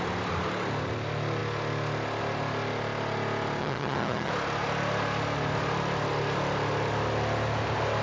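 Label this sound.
reciprocating saw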